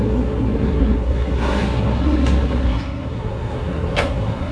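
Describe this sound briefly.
Racing motorcycle engines running in the pit lane and on the circuit.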